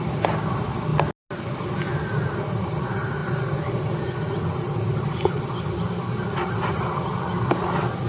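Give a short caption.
Insects, cricket-like, chirping faintly.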